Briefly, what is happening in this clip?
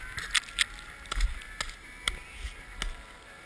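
Handling and movement noise on a body-worn action camera moving over snow: scattered clicks and knocks over a low rumble of wind on the microphone.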